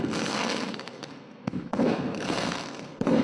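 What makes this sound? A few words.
fireworks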